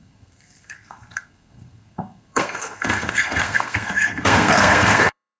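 Electric hand mixer starting up almost two and a half seconds in, its beaters whipping egg yolks, sugar and a little milk in a stainless steel saucepan, louder near the end and then cutting off suddenly. A few faint clinks come before it.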